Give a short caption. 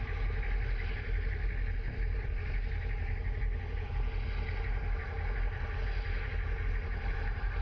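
Diesel engines of a large container ship and the harbour tug alongside it running steadily: a deep rumble with several steady humming tones over it.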